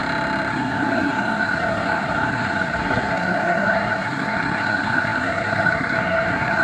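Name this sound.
excavator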